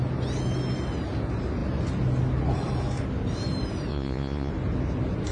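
A kitten meowing three times, short high-pitched cries that rise and fall, over a steady low rumble.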